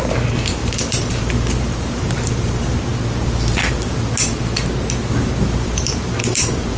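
Light scattered clicks and taps of small plastic and metal Beyblade spinning-top parts being handled and fitted together, with sharper clicks about three and a half, four and a half and six and a half seconds in, over a faint steady low hum.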